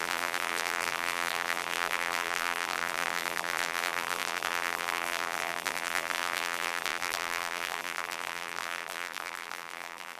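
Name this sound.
applause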